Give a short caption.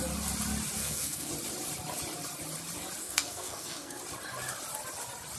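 Diced carrot, green peas and capsicum sizzling in hot oil in a pan while a silicone spatula stirs them, the sizzle slowly fading.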